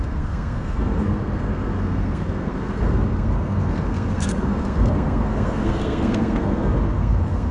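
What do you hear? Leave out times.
Wind buffeting the microphone as a steady low rumble.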